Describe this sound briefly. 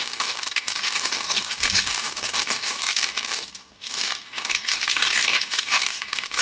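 Plastic chocolate-bar wrappers crinkling as fingers squeeze and rub them.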